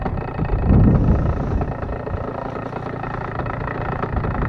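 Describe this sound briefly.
Paramotor engine running steadily at idle.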